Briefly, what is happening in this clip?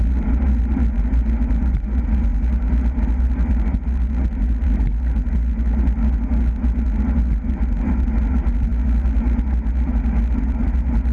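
Wind rushing over the microphone of a camera on a bicycle ridden at speed.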